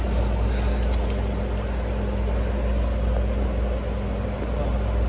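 Steady high-pitched insect chorus, a continuous trill that holds one pitch throughout, over a low background rumble.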